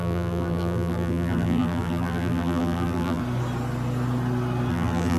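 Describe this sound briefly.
Walk-behind gasoline lawn mower engine running steadily while mowing, a constant even hum with no change in pitch.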